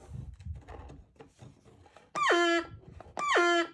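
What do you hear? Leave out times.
Speaking Picture Book donkey voice, a pull-cord bellows-and-reed noisemaker.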